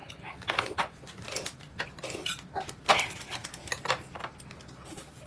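Someone eating at a table: irregular chewing clicks and crunches with light knocks of tableware, the sharpest about two and a half seconds in.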